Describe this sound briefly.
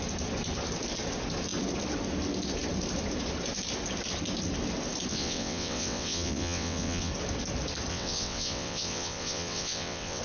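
Rain falling steadily, with many close drips and drops ticking.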